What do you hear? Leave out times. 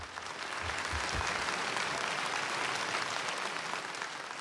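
Audience applauding.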